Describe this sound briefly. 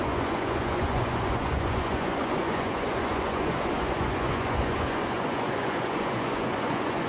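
Snowmelt mountain stream rushing and splashing over rocks in small cascades: a loud, steady rush of water.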